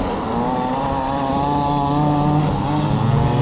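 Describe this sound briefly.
Small single-cylinder gasoline engine of a kids' mini kart running.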